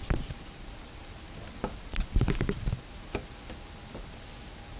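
A few short, sharp clicks and knocks: a handful right at the start and another cluster about two seconds in, with quiet in between.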